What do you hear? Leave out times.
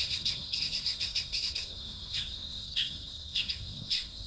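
Steady high insect buzz with birds calling over it.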